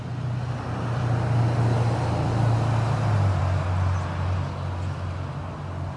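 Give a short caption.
A car driving past.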